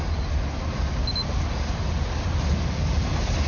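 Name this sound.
steam locomotive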